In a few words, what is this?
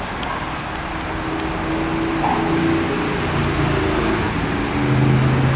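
traffic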